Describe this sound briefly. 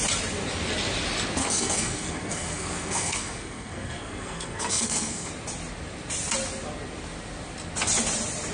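Automatic liquid sachet filling and sealing machine cycling.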